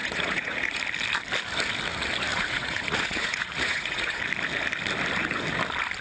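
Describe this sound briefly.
Underwater sound through a camera housing.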